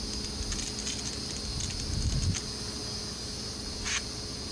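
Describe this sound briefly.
Steady high-pitched drone of insects in summer vegetation, with a few low rumbles and light clicks.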